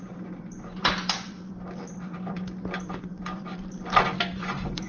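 Short clicks and clatter of small parts and tools being handled, in two brief clusters about a second in and about four seconds in, over a steady low hum.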